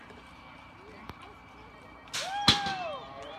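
BMX starting gate dropping about two and a half seconds in: a rush of noise ending in a sharp slam, with a loud shout from the crowd at the same moment, over a steady outdoor babble of voices.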